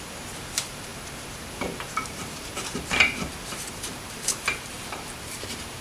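A handful of faint, scattered clicks and clinks of metal parts being handled: a differential carrier and limited-slip kit pieces set down and turned on a workbench, the loudest clink about two and a half seconds in.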